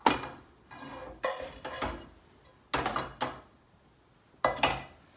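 Large metal spoon knocking and scraping against a metal saucepan while scrambled eggs are scooped out onto a plate: a series of about seven sharp clanks spread over several seconds.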